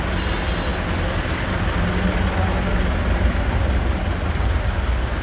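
Steady low rumble of an engine running, even throughout with no distinct events.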